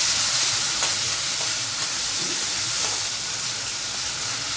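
Chopped onion, garlic cloves and tomato sizzling steadily in hot ghee in a steel pan while being stirred: the onion-tomato tempering (tadka) frying.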